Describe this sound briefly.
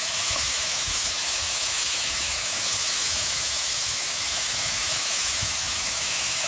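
Chicken, onions and red peppers sizzling steadily in a GSI Pinnacle non-stick frying pan over a twig fire in a Lixada folding wood stove.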